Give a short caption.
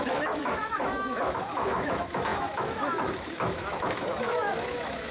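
Several people talking and calling over one another, with frequent knocks and clatters of corrugated roofing sheets and timber beams being pulled off a roof and handled.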